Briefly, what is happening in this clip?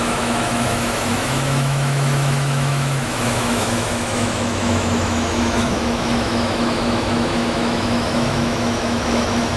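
Turbocharged Toyota 2ZZ-GE 1.8-litre four-cylinder engine running on a chassis dyno.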